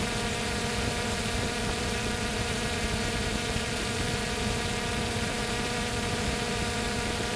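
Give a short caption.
3DR Solo quadcopter's electric motors and propellers running in flight: a steady, loud hum of several constant pitches over a rushing noise.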